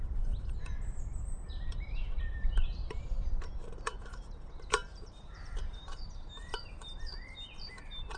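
Small birds chirping and twittering in the background, with a few sharp clicks and taps as a metal dial thermometer is fitted into the hole of an aluminium Omnia oven lid, over a low steady rumble.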